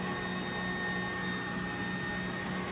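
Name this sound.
stand mixer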